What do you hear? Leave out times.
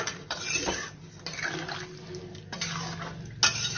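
A spatula stirring a watery cauliflower and potato curry in a metal kadai, scraping and clinking against the sides of the pan in repeated, irregular strokes.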